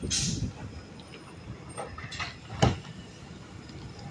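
Refuse truck's diesel engine rumbling low as it drives off, with a short hiss about half a second in and a few knocks, the loudest a sharp knock just before three seconds in.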